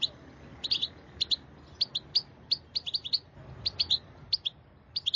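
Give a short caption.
European goldfinch chirping.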